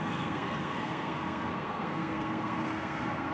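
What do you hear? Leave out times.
City street traffic.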